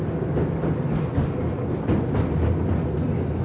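Tram in motion, heard from inside the passenger car: a steady low rumble of the running gear and motors, with a few faint clicks of the wheels over the rails.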